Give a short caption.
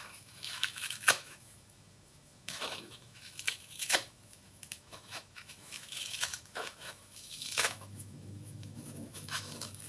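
Scouring-pad layer being plucked off a foam kitchen sponge by hand: irregular scratchy tearing and crackling as the fibres rip away.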